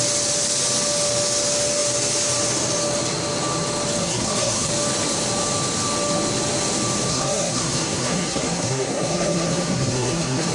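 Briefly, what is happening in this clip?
Steady industrial machinery noise from an aluminium chip drying and melting furnace line: a constant two-note hum over a broad hiss.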